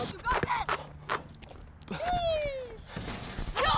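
A basketball knocking twice on the rim, backboard or court, with a single falling shout from a player between them and the word "go!" shouted near the end.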